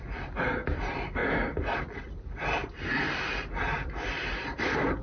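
A man breathing hard in and out through a single-layer nylon–polyurethane fabric face mask, a series of short puffs and one longer breath near the middle. The fabric is hard to breathe through and gets sucked against the mouth.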